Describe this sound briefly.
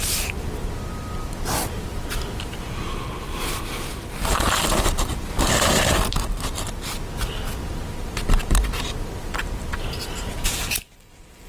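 Handling noises as a homemade copper-tube alcohol stove and its drink-can burner are moved about on a concrete floor.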